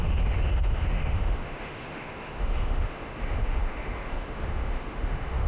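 Wind gusting on the microphone as a low rumble that eases briefly about two seconds in, with faint bird calls above it.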